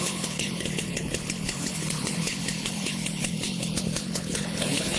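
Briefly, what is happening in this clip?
Large Stihl two-stroke chainsaw running steadily, its engine note holding at an even pitch without revving up or down.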